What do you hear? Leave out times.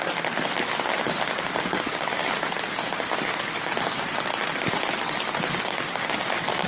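Steady rain falling, a dense patter of small drops.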